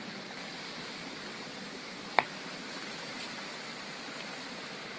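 Steady rush of running water, with one sharp click about halfway through.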